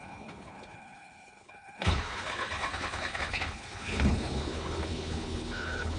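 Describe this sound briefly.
A click and a faint steady hum.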